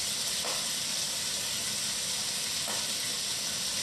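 Chickpeas, bell pepper and onions frying in a pan, a steady sizzle. Two light clicks of a teaspoon come about half a second and three seconds in, as spice is spooned in.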